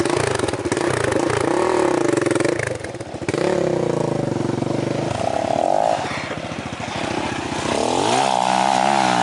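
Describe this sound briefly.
Single-cylinder enduro motorcycle engine revving in bursts, its pitch rising and falling as the bike climbs a steep dirt hill.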